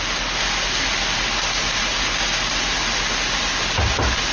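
Egg fried rice sizzling steadily in a hot frying pan, with faint crackles. About four seconds in, two quick knocks as a spoon drops margarine into the pan.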